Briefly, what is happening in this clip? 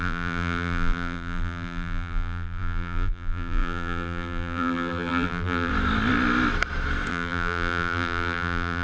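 Motocross bikes on the track, engines revving up and down through the gears as they go round.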